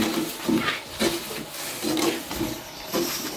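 Long, thin wooden rolling pin working flatbread dough on a wooden board: a run of short, uneven low knocks and rumbles, about two or three a second, as the pin is rolled and pressed back and forth.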